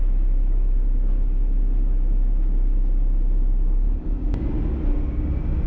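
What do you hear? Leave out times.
Garbage truck's diesel engine, heard from inside the cab.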